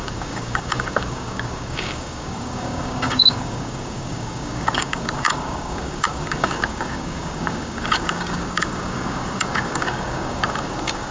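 Camera handling noise: about eight scattered sharp clicks as the camera is worked, with two short high beeps, one about three and a half seconds in and one near the end, over a faint low background hum.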